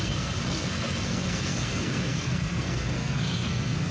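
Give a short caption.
A steady low rumble, like wind on the microphone or distant traffic.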